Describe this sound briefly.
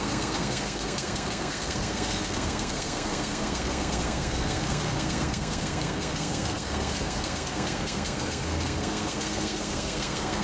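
Electric arc welding running continuously: the arc's steady noise over a steady low hum from the welding equipment.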